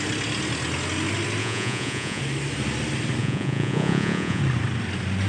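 Microwave oven running with a steady low hum while it arcs inside, a fault the repairer puts down to a burnt magnetron antenna.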